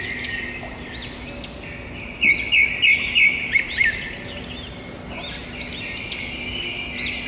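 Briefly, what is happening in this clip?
Songbirds chirping.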